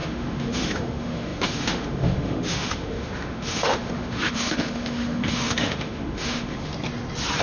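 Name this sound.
shovel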